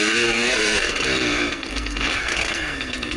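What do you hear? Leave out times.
2000 Kawasaki KX80 two-stroke dirt bike engine revving high under throttle, its pitch wavering up and down.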